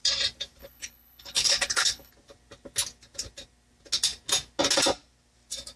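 Small metal clicks and rattles with short scraping and rustling sounds, in irregular bursts with gaps between them, as a small bolt and nut are handled and fitted where a steel square tube meets a metal shelf bracket.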